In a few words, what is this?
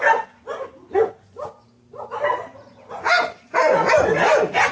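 dog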